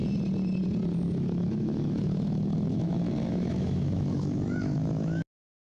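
A motor engine running steadily, its pitch dipping a little and rising again. A few short, high, rising squeaks come about four to five seconds in. The sound cuts out abruptly for a moment near the end and comes back a little quieter.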